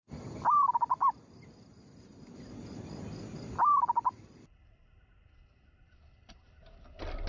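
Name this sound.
zebra dove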